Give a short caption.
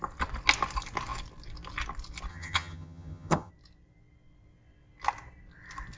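Plastic spoon stirring and folding thick, sticky homemade slime in a glass bowl.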